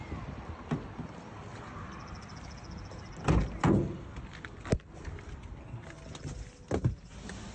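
Someone getting into a car: two thumps about three and a half seconds in, a sharp click a second later, and another thump near the end, the knocks of a car door and the body of the car being handled.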